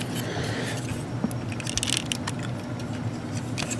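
Plastic parts of a transforming robot action figure clicking and scraping as it is handled and folded, several small clicks with short scrapes, over a steady low hum.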